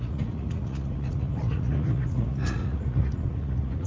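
Sounds of a dog close by, over a steady low hum, with scattered small clicks and one sharper click a little past the middle.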